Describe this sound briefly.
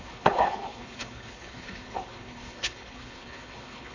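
A freshly poured, carbonated fruit gose fizzing faintly in the glass. A few brief sounds break in.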